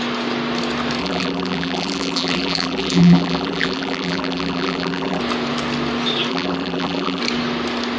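Light rustling and small clicks of a paper packet being handled, over a steady hum, with a brief hummed vocal sound a little before three and a half seconds in.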